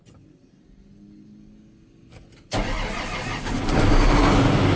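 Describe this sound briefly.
Case IH Steiger 580 tractor's diesel engine starting, heard from inside the cab: a few faint clicks.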